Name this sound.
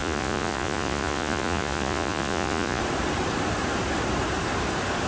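rain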